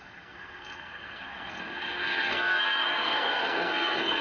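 Twin jet engines of a Brussels Airlines Airbus A320 at takeoff thrust as it lifts off and climbs out, a jet rush with a steady whine on top. It grows louder over the first two seconds, then stays steady and loud.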